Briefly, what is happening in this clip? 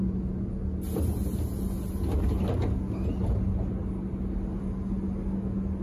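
Inside a ZiU-682G trolleybus: a steady electrical hum, with a faint motor whine falling in pitch as it slows to a stop.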